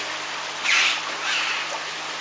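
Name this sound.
bird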